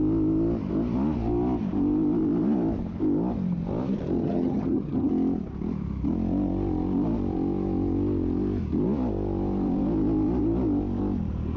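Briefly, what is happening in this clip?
Dirt bike engine running under riding load, its pitch rising and falling again and again as the throttle is opened and closed.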